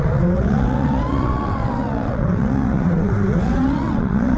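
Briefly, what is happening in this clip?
FPV quadcopter's brushless motors and propellers whining, the pitch rising and falling over and over with the throttle, heard from the camera on board.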